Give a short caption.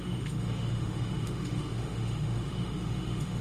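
A steady low hum with a faint high whine runs throughout.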